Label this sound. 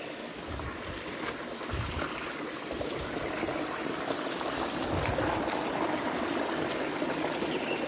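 stream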